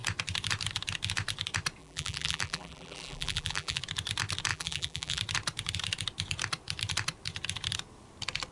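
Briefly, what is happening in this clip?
Fast continuous typing on a Keycult No. 2/65 mechanical keyboard with a brass plate, GMK keycaps and retooled linear Cherry MX Black switches, keystrokes clacking in steady runs broken by a few brief pauses. The builder says the stabilizers and some centre switches still have some spring and stabilizer ping.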